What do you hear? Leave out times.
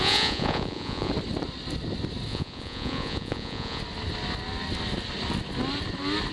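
Yamaha 700 triple snowmobile's three-cylinder two-stroke engine under way, its pitch climbing and falling again and again as the throttle is opened and eased off.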